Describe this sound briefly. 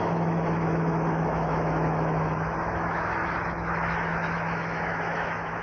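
A road vehicle passing on the highway.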